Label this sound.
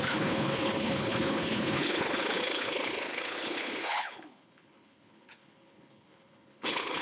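impact wrench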